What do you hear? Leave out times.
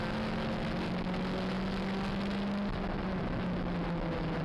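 Mini stock race car engine heard from inside the cabin under racing load, very loud.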